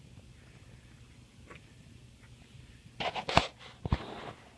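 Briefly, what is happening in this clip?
Handling noise and footsteps from someone walking with a handheld camera.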